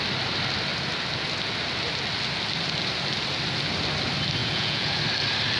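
Heavy, stormy rain pouring steadily onto a paved street, a dense and even hiss of downpour.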